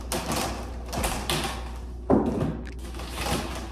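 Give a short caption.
Handling noise from stock being arranged on a display: irregular rustling, light knocks and clatter.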